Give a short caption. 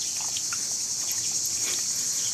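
Steady high-pitched insect chorus of crickets or cicadas. Under it come soft splashes of hands pressing dry flatbread into a bowl of water.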